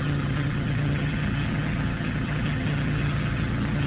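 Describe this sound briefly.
Small skid steer's engine starting and running steadily.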